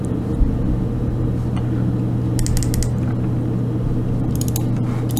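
Two short runs of quick clicks from a computer keyboard and mouse, about halfway through and near the end, over a steady low electrical hum.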